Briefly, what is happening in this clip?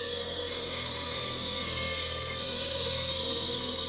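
Abrasive cut-off wheel grinding through a steel drive shaft tube.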